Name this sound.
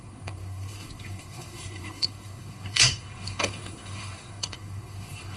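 plastic parts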